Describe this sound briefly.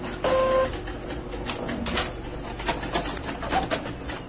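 Brother DCP-T420W ink-tank printer working through a print job.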